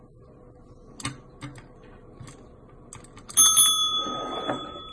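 Chrome desk service bell struck by a cat's paw about three and a half seconds in: a bright ding that keeps ringing and slowly fades, after a few faint taps.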